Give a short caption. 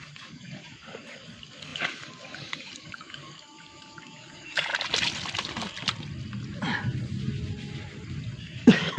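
Water trickling from a garden hose onto the ground.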